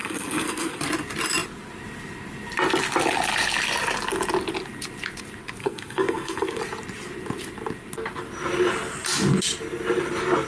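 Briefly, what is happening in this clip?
Kitchen utensil sounds: a wire whisk beating egg yolk and sugar in a glass bowl with rapid fine scraping and clinking.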